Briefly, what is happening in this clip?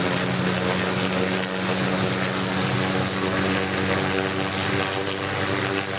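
Hughes 500 light helicopter running on the ground with its main rotor turning: the Allison turboshaft's thin high whine over a dense rotor and engine drone.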